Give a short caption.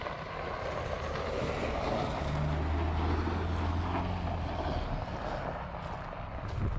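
A distant motor humming steadily under a broad haze of noise, slowly growing louder.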